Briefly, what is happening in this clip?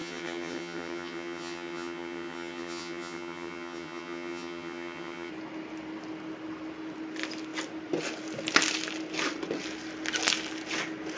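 Crunchy slime full of polystyrene foam beads being squeezed, stretched and pulled by hand, giving squishing and crackling.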